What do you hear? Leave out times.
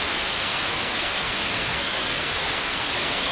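75-tonf kerosene–liquid-oxygen rocket engine firing at steady thrust during a long-duration burn: a loud, unbroken rush of noise, brightest in the upper range, with no change in level or pitch.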